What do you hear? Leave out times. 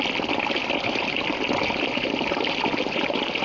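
Spring water pouring in a thin stream from a wooden spout and splashing steadily into a shallow, rocky brook.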